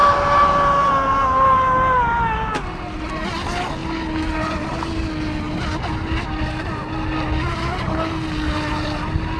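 Electric motor of an iOcean TigerShark RC speedboat whining as it runs. Close and high at first, falling slightly in pitch. After a cut about two and a half seconds in, it is a steadier, quieter, lower whine as the boat runs out across the water.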